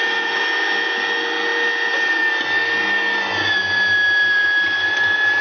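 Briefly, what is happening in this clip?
Electric meat grinder running steadily with a motor whine while meat and onion are fed through it to make mince.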